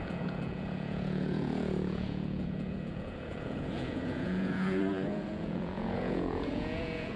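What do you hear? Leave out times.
Two-stroke dirt bike engine under way on a trail, its revs rising and falling several times as the rider works the throttle.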